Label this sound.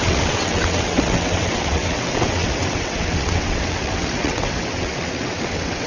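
stream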